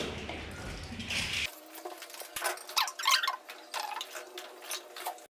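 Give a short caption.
A metal serving spoon scraping and clinking against a metal pot and a metal tray as cooked rice is scooped out and spread.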